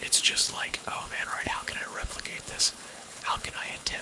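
A man whispering close into the microphone, soft speech with sharp hissy 's' sounds. A brief low thump comes just past halfway.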